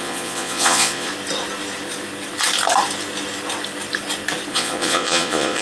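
Wire whisk beating gram-flour (besan) batter in a glass bowl, with irregular light clicks and scrapes of the wires against the glass.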